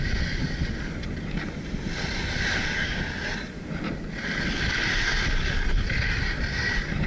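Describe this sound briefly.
Alpine skis scraping and hissing over packed snow through slow turns, with wind rumbling on the microphone.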